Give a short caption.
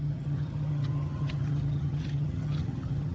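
Low, steady rumble of an engine running.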